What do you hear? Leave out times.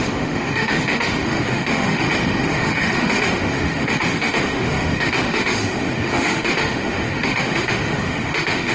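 Freight train of covered boxcars rolling past close by.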